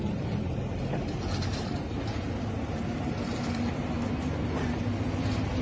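Steady engine hum and road noise of a moving vehicle, heard from inside it.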